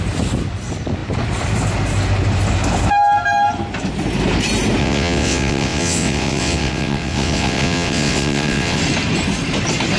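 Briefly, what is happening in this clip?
Passenger train of Pakistan Railways passing close by behind an HGMU diesel locomotive.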